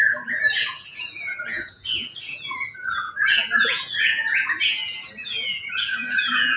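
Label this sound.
songbird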